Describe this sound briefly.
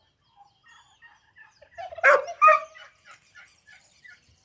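Domestic tom turkey gobbling in response to a person's "glu-glu" call.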